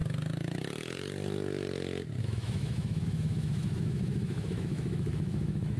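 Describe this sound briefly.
Engine of a side-by-side UTV heard from on board, running continuously and revving up and down as it drives along a rough dirt trail.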